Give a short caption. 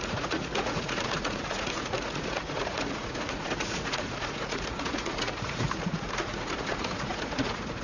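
Rain pattering on the fuselage and windscreen of a LET L-410 turboprop standing with its engines stopped, heard from inside the cabin.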